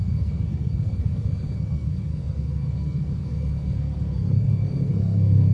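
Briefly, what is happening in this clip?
Steady low traffic rumble.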